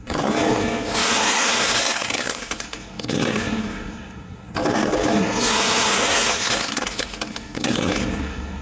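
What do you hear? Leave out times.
Turbulent Terror, a category 3 combination Roman candle cake, firing a series of about nine shots.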